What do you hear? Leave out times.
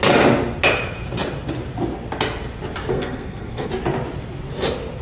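Thin galvanized sheet-metal duct pieces clanking, clicking and scraping as they are pushed and worked together by hand.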